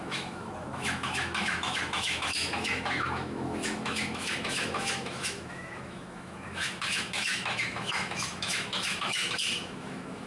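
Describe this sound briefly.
A small squeegee rubbed quickly back and forth over silk-screen mesh on an aluminum frame, working frame adhesive through the mesh.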